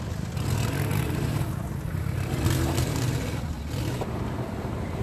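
Go-kart engine running as a kart drives around the track, a steady low drone that rises and falls slightly.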